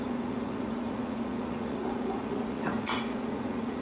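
A steady low hum, with one light, sharp clink of a glass treat bowl being touched about three seconds in.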